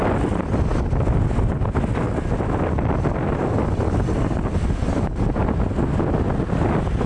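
Wind buffeting the microphone on a moving motorcycle: a steady, loud rushing rumble.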